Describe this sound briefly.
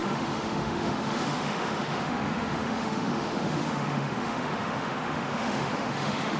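A loud, steady rushing noise with no distinct clicks or knocks in it.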